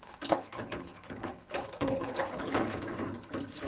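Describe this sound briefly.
Plastic ice-machine parts being set down into a stainless steel sink of cleaning solution to soak.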